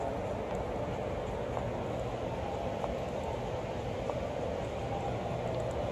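Steady low hum and hiss of a large, quiet indoor hall, with a couple of faint ticks.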